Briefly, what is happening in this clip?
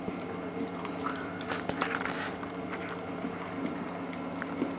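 Flat-coated retriever licking and chewing food off a glass plate: a steady run of small wet licks, smacks and clicks.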